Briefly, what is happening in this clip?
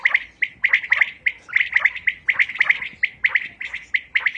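Caged quails calling, many birds over one another in a dense, steady run of short chirping calls.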